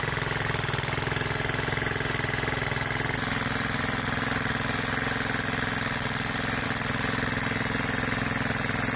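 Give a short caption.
Small diesel engine of an irrigation pump set running steadily.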